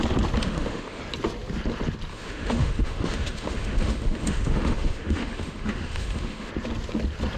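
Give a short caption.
Mongoose Ledge X1 full-suspension mountain bike ridden along a dirt trail: tyres rolling over dirt, leaves and roots under a low rumble, with many irregular clicks and knocks as the bike rattles over bumps.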